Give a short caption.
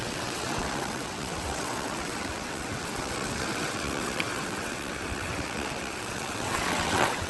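Small waves breaking and washing up the sand, with wind buffeting the microphone in low thumps.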